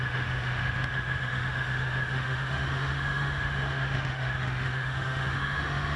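Snowmobile engine running at a steady speed while the sled travels along a groomed snow trail, a continuous even drone with a steady higher whine over it and no revving.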